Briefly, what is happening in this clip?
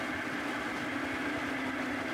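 Homemade drum water wheel turning in a flowing channel, its belt-and-pulley drive and generator running with a steady hum over the rush of water.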